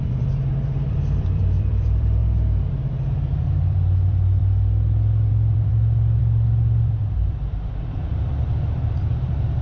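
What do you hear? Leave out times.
Cadillac DeVille's Northstar V8 breathing through a Thrush aftermarket exhaust with the resonator deleted, heard from inside the cabin as a low drone while cruising.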